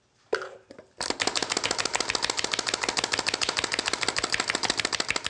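Hand-operated food chopper chopping garlic cloves: one knock about half a second in, then a rapid, even clicking that starts about a second in and keeps going.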